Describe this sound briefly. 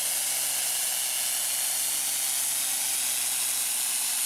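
Super Farm class pulling tractor's diesel engine running flat out as it drags the weight-transfer sled, loud and continuous.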